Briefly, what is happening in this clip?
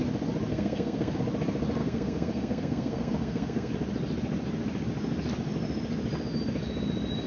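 Small boat engine running steadily with a fast even pulse.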